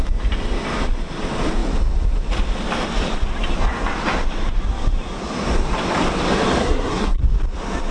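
Wind buffeting the camera microphone: a loud, gusting rumble that eases briefly about five seconds in and again near the end.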